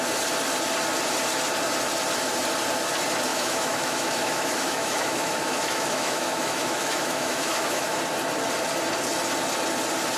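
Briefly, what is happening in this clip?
Tractor engine running steadily under load, heard from inside the cab, with a constant high mechanical whine from the driveline and the PTO-driven mower as it cuts tall reeds and grass.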